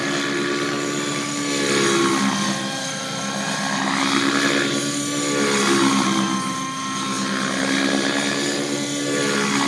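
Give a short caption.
Radio-controlled aerobatic model airplane flying, its motor and propeller running throughout. The pitch rises and falls as it passes and changes throttle.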